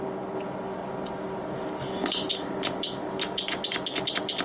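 Soldering iron tip working a solder joint on a circuit board during desoldering: a run of small sharp clicks and ticks, several a second, starting about halfway through over a faint steady hum.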